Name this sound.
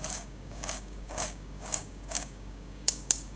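butter wrapper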